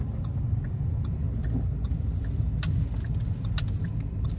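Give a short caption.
Car engine idling, heard as a steady low rumble inside the cabin, with faint regular ticking and a few sharp clicks.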